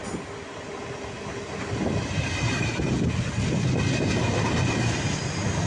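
ÖBB Railjet train passing close by: a low rumble that grows much louder about one and a half seconds in as the locomotive reaches the platform, then the coaches rolling past with wheel clacks and a faint high whine.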